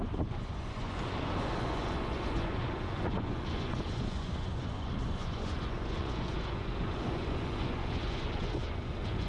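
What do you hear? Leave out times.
Honda Super Cub C125's single-cylinder four-stroke engine running under way, its exhaust note mixed with steady wind rush over the microphone.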